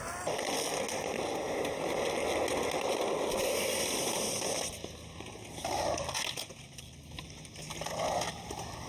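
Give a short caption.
Skateboard wheels rolling on hard ground, broken by repeated sharp clacks of the board popping and landing.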